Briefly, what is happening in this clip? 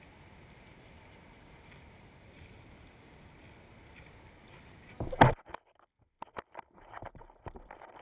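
Steady wash of small waves and wind at a pebble shoreline.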